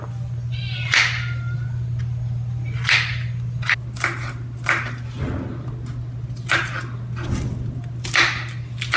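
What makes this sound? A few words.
knife chopping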